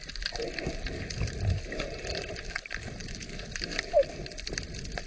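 Underwater sound picked up by a camera in its housing: a steady watery hiss with many scattered sharp clicks and crackles, and one brief pitched chirp about four seconds in.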